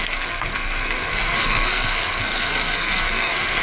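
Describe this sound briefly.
Fast, flood-swollen river water rushing and churning around a kayak, with a few short paddle splashes.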